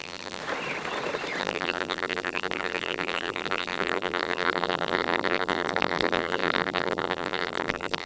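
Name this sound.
horse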